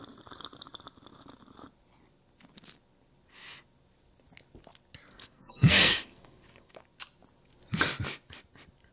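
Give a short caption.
Coffee being sipped and slurped from mugs close to the microphones.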